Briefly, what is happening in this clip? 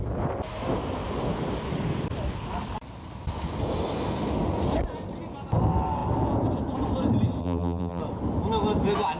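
Heavy rain and wind noise on a bike-mounted camera's microphone during a mountain-bike ride through a downpour on wet city streets, with the hiss of tyres on the water-covered road. The sound changes abruptly several times.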